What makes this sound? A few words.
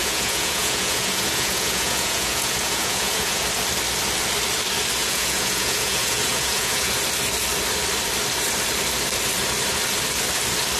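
frying food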